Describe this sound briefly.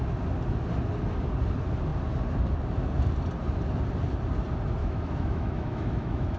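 A car driving, heard from inside the cabin: a steady low rumble of road and engine noise.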